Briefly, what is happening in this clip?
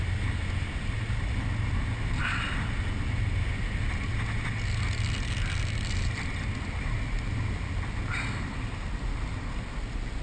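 Water rushing and lapping along a kayak's hull as it moves, under a steady low rumble of wind on the microphone, with a few short splashes against the hull.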